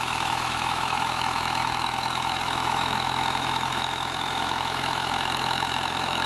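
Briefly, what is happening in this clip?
Kubota M9540 tractor's four-cylinder diesel engine running steadily while pulling a disc plough through dry soil.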